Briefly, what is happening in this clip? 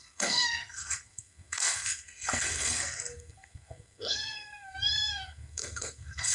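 Persian kittens playing in a litter tray: short bursts of litter scratching and shuffling.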